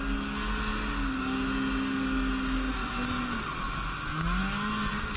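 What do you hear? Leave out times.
Snowmobile engine heard from on board, revving up and falling back again and again as the throttle is worked, loud throughout.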